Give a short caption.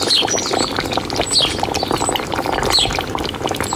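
Small birds chirping off and on, short high calls scattered throughout.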